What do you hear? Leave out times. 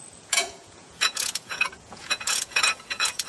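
Ratchet wrench clicking in repeated bursts as the rocker-shaft bolts on a Cummins ISX diesel engine are backed out.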